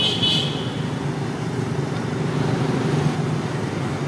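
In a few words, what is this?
monkey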